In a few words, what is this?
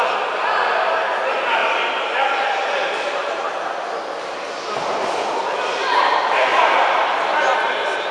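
crowd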